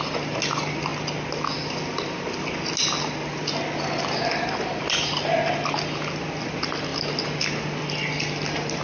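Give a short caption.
Close-miked chewing, lip smacks and wet mouth clicks of a person eating luchi and potato by hand, with scattered sharp clicks throughout. A low steady hum comes and goes underneath.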